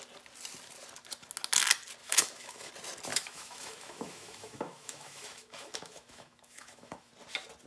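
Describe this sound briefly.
Plastic grocery bag crinkling and rustling, broken by scattered sharp knocks and clatter as a plastic cutting board and a knife are set down on a tiled countertop.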